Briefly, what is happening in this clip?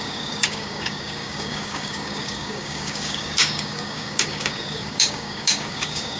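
A torque wrench ratcheting in irregular runs of short, sharp clicks as the connecting rod bolts of an engine's bottom end are tightened to 33 ft-lb.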